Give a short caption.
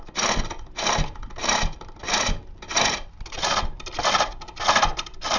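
Spring-pole lathe turning a jacaranda plate: the turning tool shaves the spinning wood in even, repeated cutting strokes, one with each treadle downstroke.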